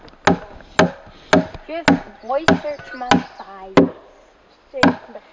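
A hatchet chopping into a peeled log to cut a notch: sharp blows about two a second, a pause of about a second after four seconds, then three more blows.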